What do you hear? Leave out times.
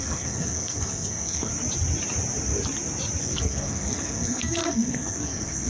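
Insect chorus: a steady, high-pitched buzz holding at one pitch.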